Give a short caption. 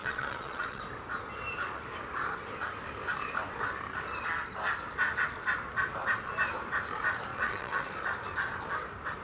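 Chorus of many nesting birds calling at once in a rookery colony.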